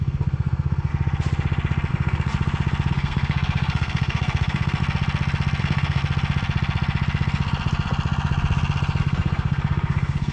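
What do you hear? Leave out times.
Single-cylinder petrol engine of a Motor Sich walk-behind tractor running steadily at a constant speed.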